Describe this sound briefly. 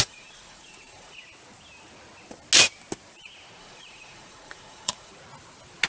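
Wood knocking and snapping as sticks and bark are set on a lean-to shelter: a handful of sharp, separate knocks.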